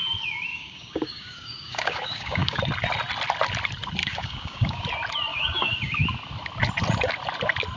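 Hand scrubbing and sloshing plastic toys in a tub of soapy water: a busy run of small splashes and drips, starting about one and a half seconds in after a quieter moment.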